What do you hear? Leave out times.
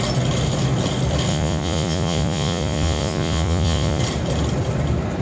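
Chain hoist running with a steady high whine and rattling chain.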